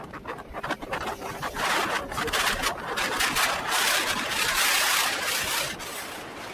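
Wind and road noise on the microphone of a moving motorcycle, choppy at first, then swelling into a louder steady rush from about two seconds in and easing off again near the end.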